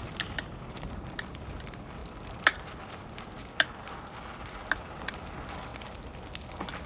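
Crickets chirring in a steady high trill, with three sharp clicks about a second apart in the middle.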